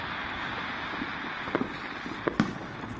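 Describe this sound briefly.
Fireworks going off: a steady hiss and crackle with a few sharp bangs.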